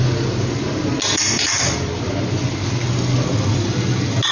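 Sliced onions tipped from a bowl into hot oil in a karahi and stirred with a metal ladle: a short noisy clatter and sizzle about a second in, and a ladle scrape on the pan near the end, over a steady low hum.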